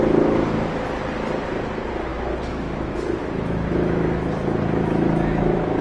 berlin, bürknerstraße: in front of radio aporee - police helicopter over neukölln
30.04.2009 23:45 police helicopter cruising over neukölln, probably observing suspicious mayday activities